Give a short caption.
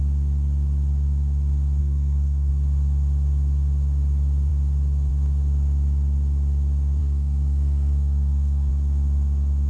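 Steady, loud drone of a De Havilland Dash 8-300's Pratt & Whitney PW123 turboprops and four-blade propellers heard inside the cabin near the propeller plane, a deep hum made of several low steady tones.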